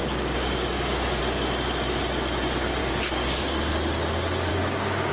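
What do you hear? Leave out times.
Truck-mounted borewell drilling rig running hard, its engine and air-driven drilling hammer making a loud, steady pounding clatter.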